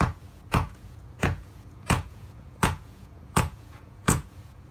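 A yellow toy hammer striking green plastic scissors on a rug: seven sharp blows, evenly paced at a bit more than one a second. The scissors are not breaking.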